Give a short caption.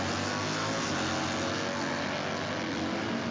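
V-twin drag-racing motorcycles making a pass down the strip, engines running hard and loud throughout.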